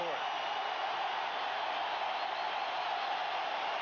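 Stadium crowd noise from a televised football game: a steady, even din with no single event standing out. The tail of a commentator's voice is heard at the very start.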